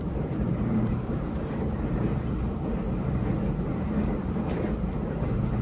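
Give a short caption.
A steady low hum with an even background hiss, with no distinct events standing out.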